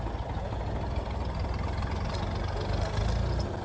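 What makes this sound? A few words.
tractor engine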